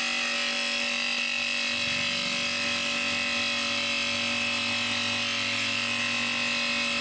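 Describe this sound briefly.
Raimondi Jollyna tile saw running steadily under power, its electric motor and blade giving a constant whine while cutting a 46° bevel along a ceramic tile.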